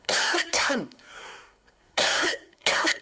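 A man coughing into his fist: five harsh coughs in two bouts, two about half a second in and three near the end, with a drawn breath before each bout.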